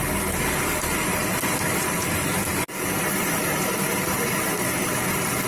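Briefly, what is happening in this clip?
Ground pork sizzling as it is stir-fried in a metal pan, with a steady hum underneath and a few light clicks of a metal spatula against the pan.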